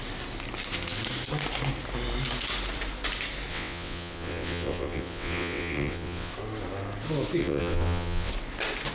Ascolto il tuo cuore, città. I listen to your heart, city. Several chapters **SCROLL DOWN FOR ALL RECORDINGS** - “Posting postcard and market shopping at the time of covid19” Soundwalk
“Posting postcard and market shopping at the time of covid19” Soundwalk
Chapter LXX of Ascolto il tuo cuore, città. I listen to your heart, city.
Friday May 8th 2020. Walking to mailbox to post postcard and shopping in outdoor market Piazza Madama Cristina, fifty nine days (but fifth day of Phase 2) of emergency disposition due to the epidemic of COVID19.
Start at 1:45 p.m. end at 2:17 p.m. duration of recording 32’27”
The entire path is associated with a synchronized GPS track recorded in the (kml, gpx, kmz) files downloadable here: